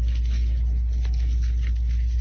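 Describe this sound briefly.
Soft rustling and faint clicks of a crochet hook working thick yarn, over a steady low hum.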